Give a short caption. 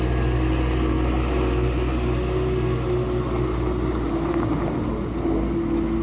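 Caterpillar 908 compact wheel loader's diesel engine running steadily as the machine works.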